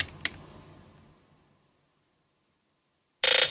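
A few faint computer clicks, then silence, then near the end a short, loud burst of a hip-hop snare roll playing back from the DAW, a rapid run of crisp hits, here with a Pultec-style EQ adding boosted lows and highs.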